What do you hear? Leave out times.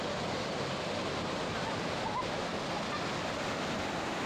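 Ocean surf breaking and washing up the sand in a steady, unbroken rush, with faint voices of bathers here and there.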